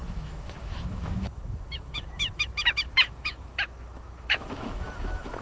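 A bird calling outdoors: about one and a half seconds in, a quick run of short pitched calls, about five a second, lasting some three seconds, over a low background rumble.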